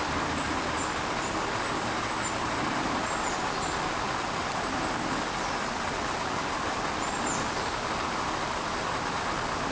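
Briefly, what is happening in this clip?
Autumn insects, cricket-like, trilling high and thin in long stretches that stop and start again, with a few short, high, falling chirps scattered through, over a steady hiss.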